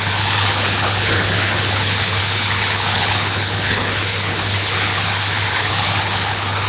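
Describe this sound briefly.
Numatic Nuvac commercial tub vacuum cleaner's 620-watt motor switched on and running with its suction-reducing vent open while the floor nozzle is pushed back and forth over deep-pile carpet; its high whine dips in pitch several times.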